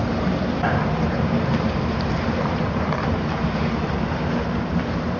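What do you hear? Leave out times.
Steady wind noise on the microphone with a low, constant hum underneath.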